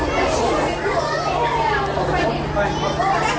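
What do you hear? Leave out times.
Indistinct chatter of visitors nearby, children's voices among them, over a steady low hum.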